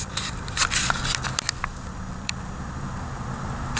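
Handling noise from a handheld camera moved close over a dryer: a low rubbing rumble with a few sharp clicks, the loudest right at the end.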